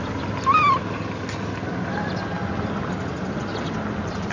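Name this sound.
monkey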